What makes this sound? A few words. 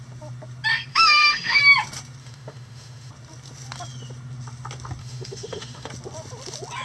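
chicken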